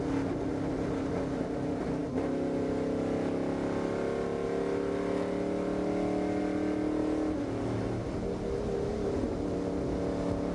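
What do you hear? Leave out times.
Stock car's V8 engine running hard at track speed, heard from inside the cockpit.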